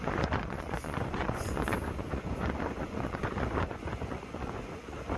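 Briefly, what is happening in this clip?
Wind buffeting the microphone of a moving vehicle, loud and gusty, over a steady low road rumble.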